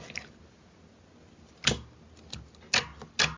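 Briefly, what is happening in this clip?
Thick glossy slime popping and clicking as fingers press and poke into it: a dozen or so sharp, short pops at irregular intervals.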